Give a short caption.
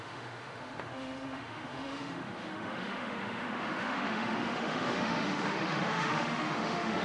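Engines of a pack of midget race cars running at racing speed, several overlapping engine notes rising and falling in pitch as the cars pass.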